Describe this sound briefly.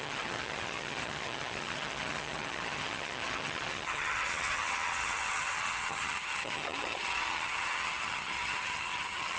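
Large sawmill band saw cutting lengthwise through a teak log: a steady, even rush of sawing noise.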